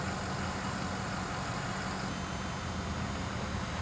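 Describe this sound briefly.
Ford F550 service truck's engine idling steadily; the sound shifts abruptly a few times but keeps the same steady running.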